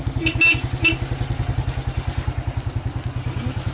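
Motorcycle engine running at low speed with a steady, rapid, even exhaust pulse as the bike rides slowly. A few sharp clattering knocks come about half a second to a second in.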